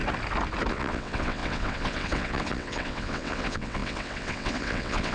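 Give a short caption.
Wind rushing over the camera microphone while a mountain bike rolls down a dirt singletrack, with tyre noise and the bike rattling and knocking over bumps.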